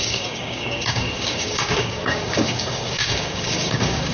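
Heavy butcher's cleaver chopping bone-in goat meat on a wooden log chopping block: about six sharp chops at uneven intervals.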